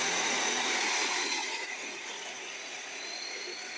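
DeWalt DWD520 10-amp corded drill running at its fast speed, about 3,500 RPM, with a high motor whine as a 1.5-inch spade bit bores through a 2x4. The sound is loudest at first and gets somewhat quieter about two seconds in.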